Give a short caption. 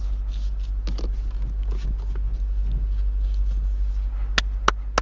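Lexus LC 500 Convertible's V8 cruising at a steady speed with the top down: a steady low rumble of engine and road, with no revving.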